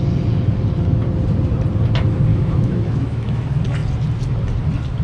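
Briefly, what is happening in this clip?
Boat engines idling.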